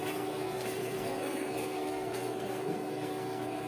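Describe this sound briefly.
Supermarket ambience.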